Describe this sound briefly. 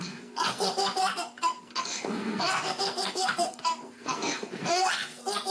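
A baby laughing in short bursts, one after another.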